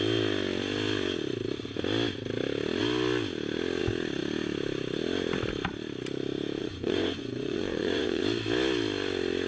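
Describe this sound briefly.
Sport quad's engine revving up and down over and over, with clattering and scraping from the machine over rough ground as it climbs a steep, rutted dirt trail.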